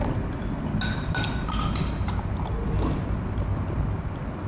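Metal spoon stirring a drink in a tall glass, clinking against the glass a few times, sharp ringing clinks about one to two seconds in.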